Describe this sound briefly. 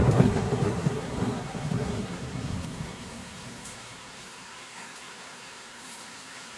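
Thunder over steady rain.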